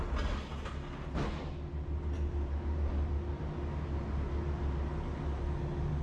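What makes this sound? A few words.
engine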